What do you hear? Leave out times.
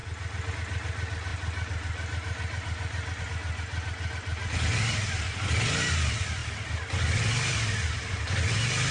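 Triumph America LT's 865 cc parallel-twin engine idling.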